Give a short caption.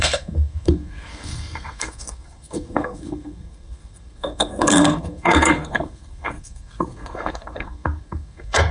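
Small metal and plastic pencil-sharpener parts clicking and rattling as they are fitted together by hand.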